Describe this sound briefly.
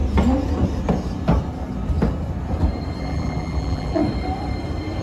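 Iyotetsu streetcar rumbling slowly over points and rail joints, with a run of clacks.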